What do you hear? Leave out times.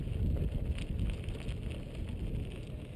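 Cyclocross bike riding over a dry dirt and gravel course: wind rushing on the microphone and tyres running over the ground, with scattered sharp clicks and knocks from the bike.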